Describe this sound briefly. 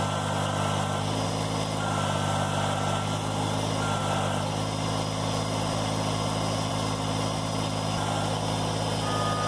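Kubota BX23S sub-compact tractor's three-cylinder diesel engine running steadily while the backhoe hydraulics work the boom and thumb.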